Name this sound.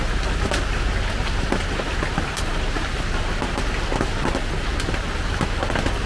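ticks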